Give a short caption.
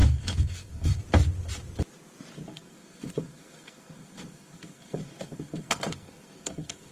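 Hand work on a Fox Float RP23 rear shock.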